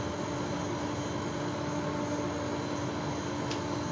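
Steady whirring of fan motors: a workshop dust extractor running, together with a small hand-held hairdryer blowing air to dry airbrushed paint on a wooden lure. The hum holds even throughout.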